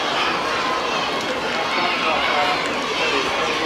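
Steady babble of a crowd of children and adults talking over one another, with no single voice standing out.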